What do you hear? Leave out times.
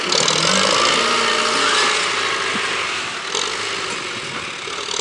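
Belarus 510 tractor's diesel engine running, revving up and down repeatedly as it drives the front loader to scoop and lift a bucket of soil.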